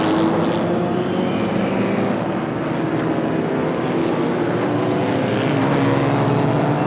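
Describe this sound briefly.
Racing car engines revving as cars pass on the circuit, each climbing in pitch through a gear and dropping back at the shift, several at a time and overlapping.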